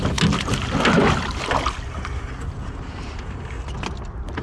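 Scattered knocks and splashy water noise in the first couple of seconds as a hooked rainbow trout is brought to the landing net, then a steady low rumble of wind and water.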